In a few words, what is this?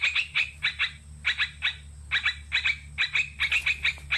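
animal call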